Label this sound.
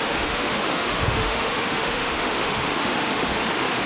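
waterfall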